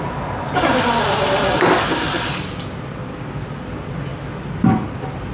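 Water rushing and sloshing in a glass carboy being rinsed at a sink for about two seconds, then two short knocks as the carboy is handled near the end.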